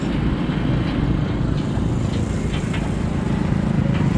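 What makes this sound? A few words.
vehicle engine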